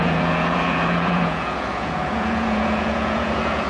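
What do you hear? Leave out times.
Diesel tractor-trailer engine pulling away under power, the engine note breaking off and resuming at a new pitch several times as it changes up through the gears, slowly fading into the distance.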